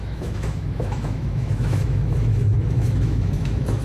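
Low steady rumble with a few faint clicks, growing a little louder about a second in.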